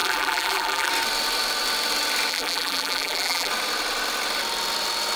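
Electrolux stand mixer running steadily, a motor hum with a faint whine, its balloon whisk beating liquid foam latex into a froth in a steel bowl during the foaming stage.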